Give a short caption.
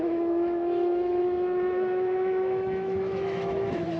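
A single race car's engine accelerating hard at high revs, its pitch climbing steadily and dropping sharply at each of four upshifts as it comes up the straight.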